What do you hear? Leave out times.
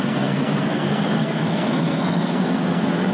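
Pulling tractor's engine running loudly and steadily at high revs.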